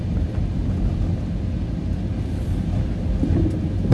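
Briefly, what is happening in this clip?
Car driving on a wet road: a steady low rumble of engine and tyres.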